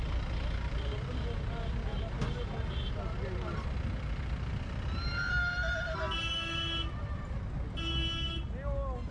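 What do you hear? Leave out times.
Open-air horse-market ambience with a steady low rumble and distant voices.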